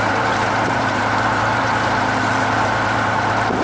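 Landing craft's inboard engine running steadily under way, a constant even hum.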